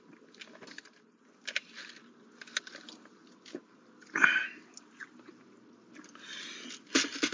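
Close-miked mouth sounds of sipping a fountain drink through a straw, swallowing and chewing: scattered short wet clicks, the loudest about four and a half seconds in, with a denser cluster near the end.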